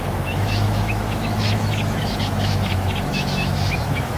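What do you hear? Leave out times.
A sand martin colony twittering.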